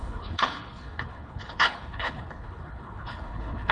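A handful of short, separate clicks and light taps as a small bent metal bracket is handled and set against the plywood headrest to test its fit.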